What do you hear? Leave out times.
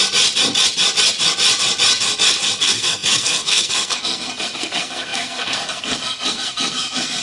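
A stiff brush scrubbed rapidly back and forth over the rusty bottom of a cast iron pot, scouring off caked-on crud. There are a few brief pauses in the scrubbing.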